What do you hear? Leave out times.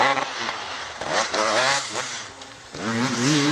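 Dirt bike engine revving.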